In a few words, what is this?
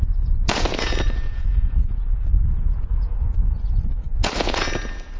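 rifle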